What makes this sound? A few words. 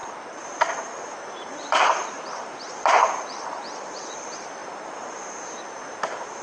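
wood striking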